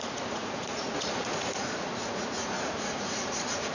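Paper transfer sheet being peeled off a vinyl decal on a metal saw blade: faint crackling of the paper, with a few small clicks in the first couple of seconds.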